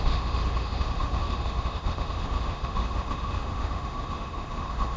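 Wind buffeting the microphone in a low rumble, over a steady hum of road traffic.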